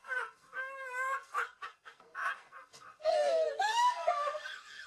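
Several people laughing hard together, with high squealing laughter and breathy gaps, loudest a little past the middle. A single thump near the end.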